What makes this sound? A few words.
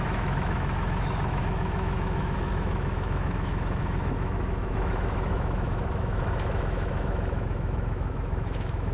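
tractor engine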